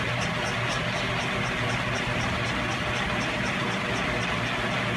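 Steady machine hum, with a faint, regular high tick about three times a second.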